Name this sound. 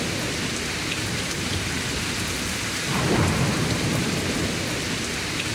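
thunderstorm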